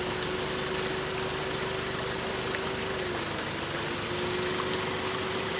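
A 4x4 engine running at steady revs, its pitch dipping briefly a little past halfway and then returning, over a constant rushing noise.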